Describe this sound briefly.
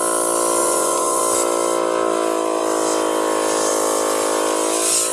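T-Max portable 12-volt air compressor switched on and running, a steady motor hum with a hiss of air on top.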